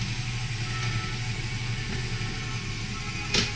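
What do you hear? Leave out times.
Electric stand mixer running steadily, whipping egg whites for chile relleno batter. Two sharp clicks cut through.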